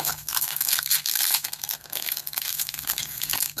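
Foil wrapper of a Pokémon card booster pack crinkling in the hands as it is gripped and torn open: a dense, irregular run of crackles. A voice starts right at the end.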